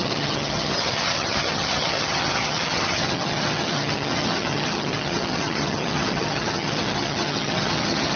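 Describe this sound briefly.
Waterfall: white water pouring down a rocky cascade, a steady rushing noise that gets louder in a few steps.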